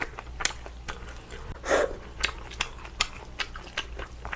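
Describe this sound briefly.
Close-miked chewing, smacking and crunching of a mouthful of rice mixed with spicy glass-noodle stir-fry, with many short clicks and smacks throughout and a utensil scraping a glass bowl.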